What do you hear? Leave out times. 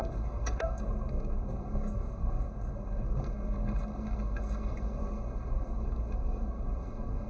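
Low rumble of a car's engine and tyres heard from inside the cabin while driving.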